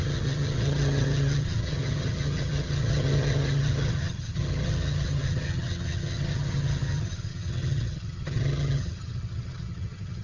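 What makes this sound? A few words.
ATV engine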